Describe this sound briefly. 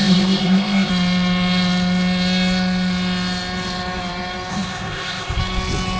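Radio-controlled nitro airboat's glow-fuel engine and air propeller running flat out at a steady high pitch.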